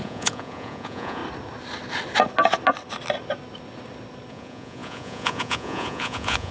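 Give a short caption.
Kitchen knife cutting an apple into quarters on a wooden cutting board: crisp slicing with the blade knocking and scraping on the board.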